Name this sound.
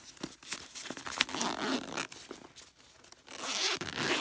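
zipper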